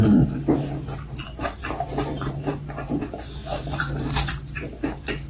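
A person chewing crispy chicharon bulaklak (deep-fried pork mesentery), with many small crackling crunches in the mouth. A short vocal sound comes at the very start.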